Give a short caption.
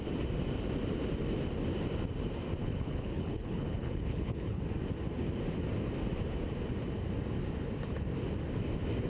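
Loud, steady wind rushing over the microphone of a camera on a road bike descending a mountain pass at speed.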